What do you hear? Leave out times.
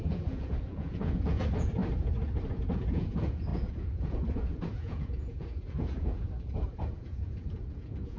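JR 205 series electric train running, heard from inside the car above its line breaker: a steady low rumble of wheels on rail with repeated clicks and knocks from the track.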